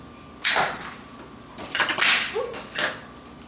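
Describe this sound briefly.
Kitchen handling noise: a few separate knocks and clicks of dishes and utensils being set down and moved on the counter.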